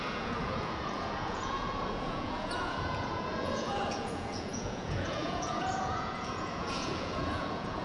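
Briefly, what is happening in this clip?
Dodgeballs bouncing and thudding on a sports hall floor, with players' shouts and chatter throughout, all ringing in a large hall.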